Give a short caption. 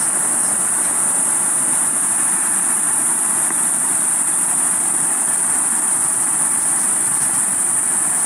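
A steady, high-pitched insect chorus, cricket-like, that never lets up, over a soft even hiss of outdoor ambience.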